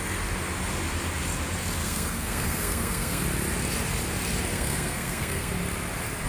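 LOVOL FR220D excavator's diesel engine idling steadily, a low even hum with some wind on the microphone.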